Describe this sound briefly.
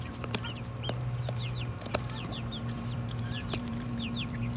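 A mixed flock of young chickens, guinea fowl and ducks in pens, chirping and clucking: many short, high, falling calls, one after another, over a steady low hum.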